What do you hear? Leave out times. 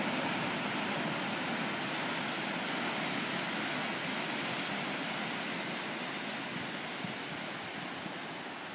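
Ocean surf.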